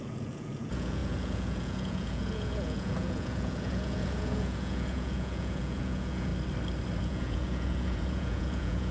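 Steady engine and road noise of a truck on the move, heard from inside the vehicle. About half a second in it changes to a louder sound with a deep, steady low hum.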